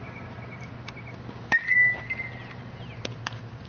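A bat hitting a baseball in infield practice: one sharp crack about two seconds in with a brief ringing ping after it, then a couple of fainter clicks.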